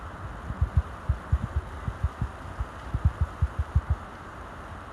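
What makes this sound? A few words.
creek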